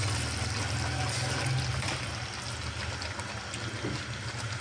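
Sugar syrup boiling around freshly added boiled raw-mango strips in a pot, a steady bubbling hiss over a low steady hum, with a few faint clicks. The syrup has been cooked to one-thread consistency.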